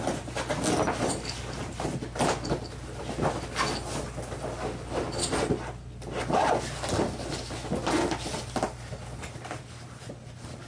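Cloth rustling and handling noises as a fabric item is shaken out and folded, with scattered light clicks and knocks.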